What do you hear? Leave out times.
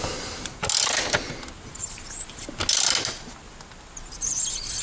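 Screwdriver turning the set screw in a circuit breaker's cable lug, tightening it down on a heavy cable.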